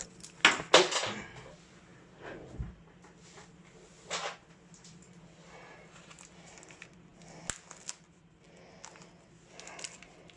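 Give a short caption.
Scattered light clinks, clicks and knocks of small tools and objects being handled and put down.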